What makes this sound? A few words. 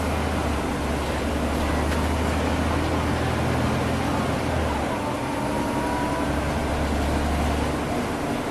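bus engine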